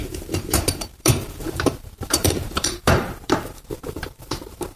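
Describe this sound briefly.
Metal clinking and clattering as steel hand tools and parts knock against the aluminium valve body of a Hondamatic transmission: irregular sharp clicks and knocks while the mesh oil strainer is taken off and a socket wrench is put to the valve-body bolts.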